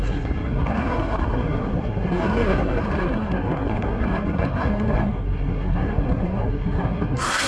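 Wind rushing and buffeting over the microphone of a camera on a flying model ornithopter, with a heavy low rumble. About three-quarters of the way through, the ornithopter's motor throttles up suddenly to a loud, steady high-pitched whine as the model climbs.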